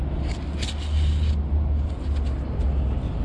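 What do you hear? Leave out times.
Steady outdoor traffic noise with wind rumbling on the microphone, and a few brief clicks.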